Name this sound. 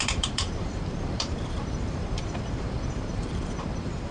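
ring compressor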